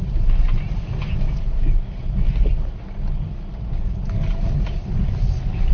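Low, uneven rumble inside a slowly moving car on a rough, wet street: engine and road noise mixed with wind buffeting the microphone, with a few light knocks along the way.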